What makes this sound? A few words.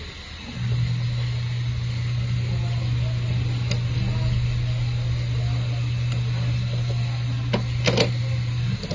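hum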